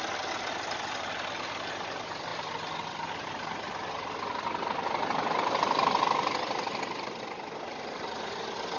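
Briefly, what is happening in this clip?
Scania R410 tractor unit's 13-litre inline-six diesel engine idling.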